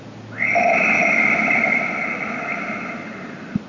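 A person's long audible exhale, starting about half a second in and fading away over some two and a half seconds.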